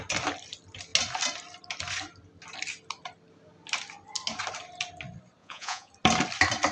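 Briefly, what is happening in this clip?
Hand squishing and turning chicken pieces in a thick wet green marinade paste in a steel bowl: irregular wet squelches and smacks.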